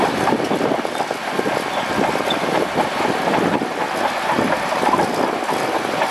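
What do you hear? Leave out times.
Shantui DH17C2 crawler bulldozer pushing sand, its diesel engine running and its steel track chains clattering in a steady, dense rattle.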